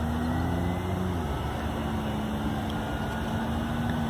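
Distant jet engines of a taxiing twin-engine airliner: a steady low rumble with a faint hum that dips slightly in pitch about one and a half seconds in and again near the end.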